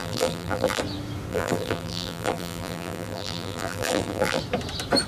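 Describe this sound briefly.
Irregular clicks and clacks from a Murray push mower's engine-stop safety cable linkage as the cable is pulled and released, the spring-loaded stop lever snapping back against its bracket.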